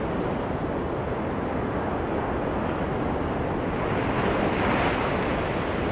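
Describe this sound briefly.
Ocean surf breaking and washing up a sandy beach: a steady rush of waves that swells and falls, with a stronger wash late on.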